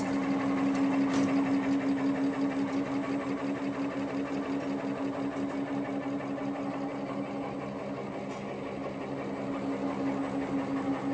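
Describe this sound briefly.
Automatic napkin paper folding machine running at production speed: a steady mechanical hum with a fast, even rhythmic clatter from the folding and transfer mechanism.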